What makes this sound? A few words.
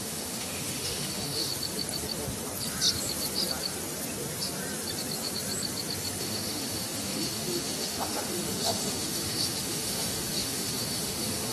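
cricket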